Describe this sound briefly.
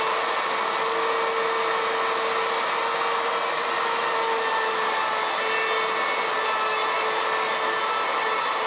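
Ryobi handheld router running at full speed while cutting away the background wood of a carved sign: a steady high whine that wavers slightly in pitch as the bit bites in.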